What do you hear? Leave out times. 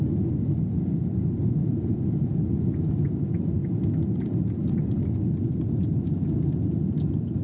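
Inside the cabin of a Boeing 777-300ER rolling out on the runway after landing: a steady low rumble of the engines and wheels, with a few faint clicks.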